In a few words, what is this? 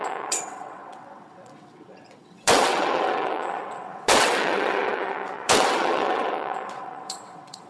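handgun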